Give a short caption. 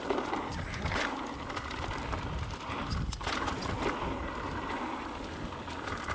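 Mountain bike riding down a dirt flow trail: tyres rolling over the ground and the bike rattling and knocking over bumps, with wind rumbling on the microphone.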